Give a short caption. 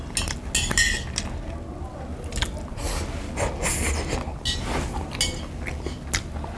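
Several people eating: chewing and crunching, with chopsticks clicking against brass bowls and plates being picked up and set down.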